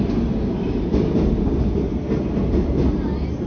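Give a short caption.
Metro train running at speed, heard from inside the car: a steady low rumble of wheels on track, with scattered clicks over the rails.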